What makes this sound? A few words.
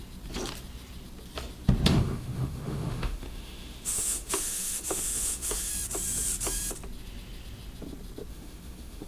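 servo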